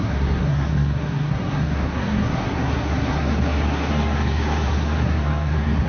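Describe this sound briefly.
KiHa 75 diesel multiple unit pulling away from a station.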